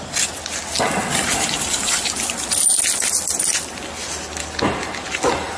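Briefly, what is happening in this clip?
Footsteps and dogs' paws on a dirt trail strewn with dry leaves, with leaves rustling.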